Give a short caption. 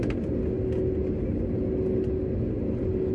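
Steady cabin noise inside a jet airliner taxiing: a low engine rumble with a constant hum that swells and fades, and a few faint clicks.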